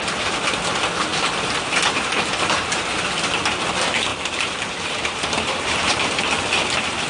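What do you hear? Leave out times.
Hail and heavy rain drumming on a corrugated patio roof: a dense, steady patter of countless small hard hits that sounds like marbles or rocks coming down.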